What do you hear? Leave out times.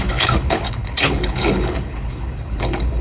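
Light clicks and taps of small plastic toy figures being handled and set down on a tabletop.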